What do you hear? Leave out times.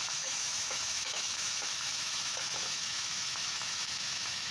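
Chicken offal sizzling in oil in a stainless steel pan, with a metal ladle scraping and clinking against the pan now and then as it is stir-fried.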